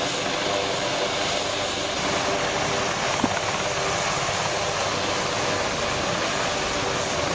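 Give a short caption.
Medical evacuation helicopter's turbine engines and rotor running loudly and steadily at close range as it lifts off.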